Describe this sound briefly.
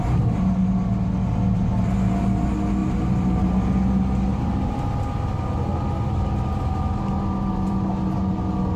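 Volvo Ailsa double-decker bus's front-mounted Volvo TD70 turbocharged six-cylinder diesel heard from on board, pulling hard as the driver thrashes it, its note rising and falling gently with road speed.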